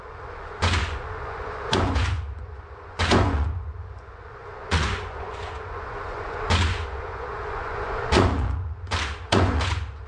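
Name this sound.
handgun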